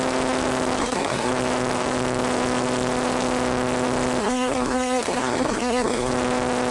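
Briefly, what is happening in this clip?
FPV model aircraft's motor and propeller running in flight, a steady droning tone over loud rushing wind noise.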